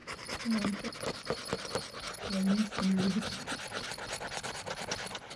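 Scratch-off lottery ticket being scraped: quick, irregular rasping strokes across the coated play area, with a few brief low hums in between.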